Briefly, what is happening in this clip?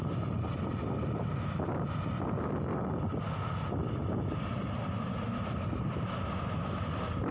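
Steady rushing noise with a faint high whine from a geothermal drilling well venting a thick plume of steam and gas, the sign of a gas leak at the well. A few brief bumps of wind or handling on the microphone.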